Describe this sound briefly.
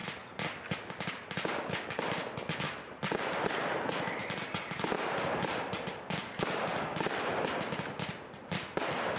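Professional fireworks display firing without pause: dense, continuous crackling and popping of bursting stars.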